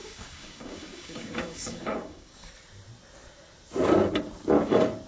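Rubbing and scraping strokes of a cloth wiping a flat iron saj griddle over a grill, softer at first, with two louder strokes about four and five seconds in.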